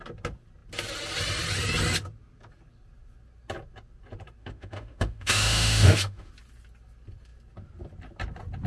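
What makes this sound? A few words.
power drill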